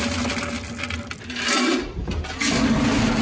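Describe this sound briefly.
Hard wood pellets rattling and pouring as they are scooped up and tipped into a pellet stove's hopper.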